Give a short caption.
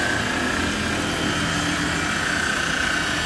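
Handheld electric rotary car polisher running steadily while its pad is pressed against a car door panel. Its motor gives a steady high whine whose pitch shifts slightly up and down.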